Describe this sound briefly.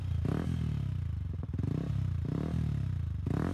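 Yamaha YZF-R15 V3's single-cylinder engine, breathing through an aftermarket Akrapovic slip-on exhaust, idling steadily just after starting.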